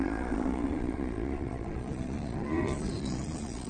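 Diesel locomotives of a CSX freight train passing close, engines running, with the tail of a horn blast fading out in the first half second. A brief squeal comes just under three seconds in, followed by wheel and rail noise as the locomotives give way to the freight cars.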